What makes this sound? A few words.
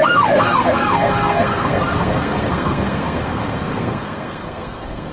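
siren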